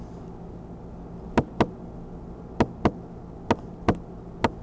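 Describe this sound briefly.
Handling noise.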